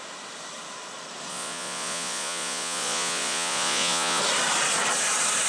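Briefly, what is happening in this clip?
Gas turbine of a Boomerang radio-controlled model jet at takeoff power.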